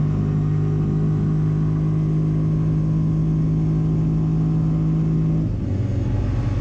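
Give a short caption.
CFMOTO UForce 500 side-by-side's single-cylinder engine running steadily under way on a gravel road, heard from inside the open cab.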